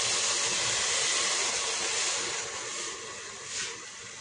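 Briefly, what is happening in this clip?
Beaten eggs sizzling as they go into hot tomato sauce in an aluminium pot.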